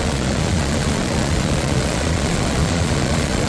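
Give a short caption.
A rain-swollen mountain stream rushing over granite slabs and cascades.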